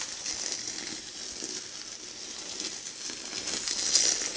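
Boiling water poured in a thin stream into a plastic bucket onto dry birch sawdust and a coconut coir brick: a steady splashing hiss with fine ticks, getting a little louder about four seconds in.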